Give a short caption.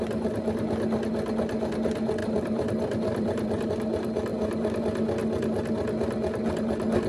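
Singer Starlet 6680 sewing machine stitching a wide decorative embroidery stitch through layers of fabric and wadding. It starts up at once and runs at a steady speed with a fast, even needle rhythm, not labouring on the thick layers.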